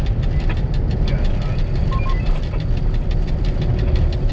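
M62 diesel locomotive's two-stroke V12 engine running steadily with a heavy, knocking rumble, heard from inside the cab while the locomotive moves along the track.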